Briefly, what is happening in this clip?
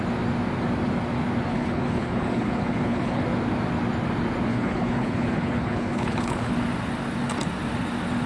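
Steady background noise with a constant low hum, unchanging throughout, with a few faint ticks.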